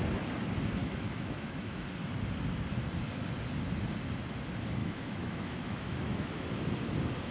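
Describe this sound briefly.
Wind buffeting the phone's microphone in a steady low rumble, with the wash of ocean surf under it.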